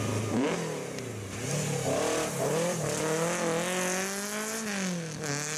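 Mk1 Volkswagen Golf rally car's engine revving hard under acceleration. The pitch climbs, drops briefly about a second in and again near the end as it shifts gear, then climbs again.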